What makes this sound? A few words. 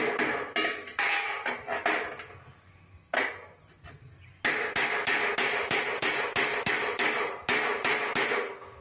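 hammer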